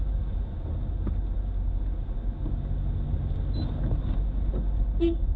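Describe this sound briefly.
Steady engine and road drone heard inside a moving car's cabin, a low continuous hum with no change in pace.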